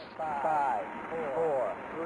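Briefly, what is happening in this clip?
A voice speaking in short phrases over a steady wash of noise: a spoken-word sample laid into an instrumental post-rock track.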